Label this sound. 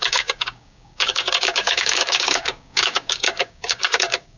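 keyboard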